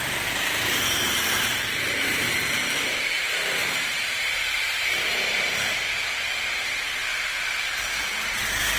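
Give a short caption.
A steady motor running with a continuous hiss.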